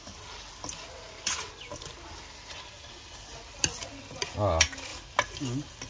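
Metal spoon stirring chicken, potatoes and onions in a stainless steel pot, scraping and clinking against the pot's sides over a steady sizzle of frying masala. The clinks come sparsely at first and more often in the second half, with a brief low pitched sound about four and a half seconds in.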